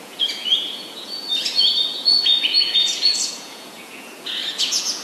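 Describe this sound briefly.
A chorus of small songbirds: overlapping chirps and whistled calls.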